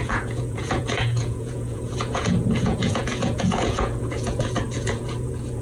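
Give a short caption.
A deck of reading cards being shuffled by hand: a run of soft, irregular clicks and taps as the cards slide and knock against each other.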